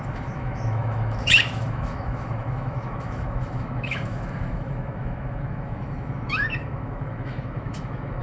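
A bird giving short, sharp calls about every two to three seconds, five in all, over a steady low background hum.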